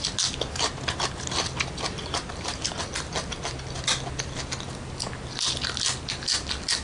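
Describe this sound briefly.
Close-miked mouth sounds of a person eating raw salmon sashimi.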